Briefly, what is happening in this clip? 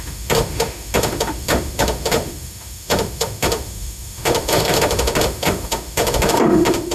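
Hand tools working on the truck's metal suspension hardware: irregular runs of clicking and clinking.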